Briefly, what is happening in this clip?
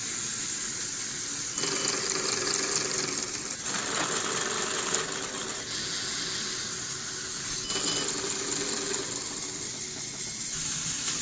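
An automated LEGO Mindstorms RCX loom running.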